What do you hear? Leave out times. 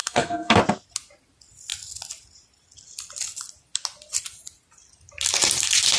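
Small printed paper labels being handled, with irregular bursts of crinkling and tearing paper and a few short sharp crackles between quiet gaps.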